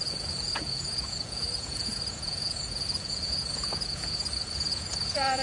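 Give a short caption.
Crickets singing in a steady, high-pitched chorus, with a few faint, short voice sounds over it.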